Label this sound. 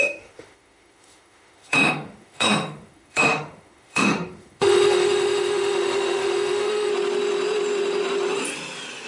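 drill press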